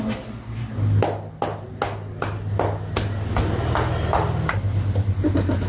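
Hand patting an elderly person's back while holding her in an embrace: about ten sharp pats at an even pace, a little over two a second, over a steady low hum.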